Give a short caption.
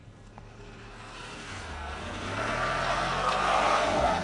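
SUV engine revving hard as it accelerates across snow, its note rising and growing steadily louder, with a rushing hiss over it.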